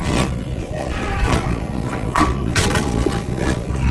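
A few light knocks and clicks as the active speaker's control panel module is handled and fitted back, the sharpest about two and a half seconds in, over a low background hum.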